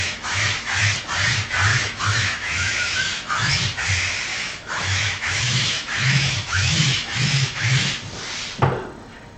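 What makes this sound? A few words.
lint roller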